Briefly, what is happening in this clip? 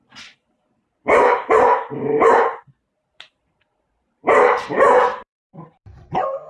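Beagle barking repeatedly, in quick bursts of two to four loud barks with short pauses between, ending in a drawn-out call that falls in pitch.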